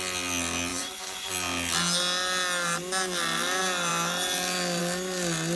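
Dremel rotary tool with a thin cut-off disc cutting along a crack in a fiberglass panel. The motor whines steadily, its pitch wavering as the disc bites into the fiberglass, with brief dips about half a second in and again around two and a half seconds in.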